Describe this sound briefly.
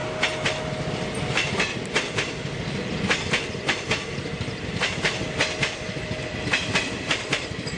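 Blue passenger coaches of a long train rolling past at close range: the wheels click and clatter over the rail joints in a fast, irregular run of knocks over a steady low rumble.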